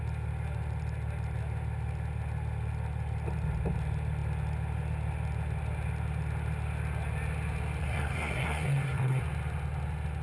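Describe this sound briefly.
Cummins diesel pickup engine idling steadily with a deep, low-pitched note, heard close from its own hood.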